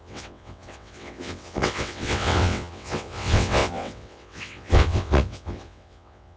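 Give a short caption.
Rustling and knocking as cardboard boxes, plastic bottles and packaging are handled and shifted about.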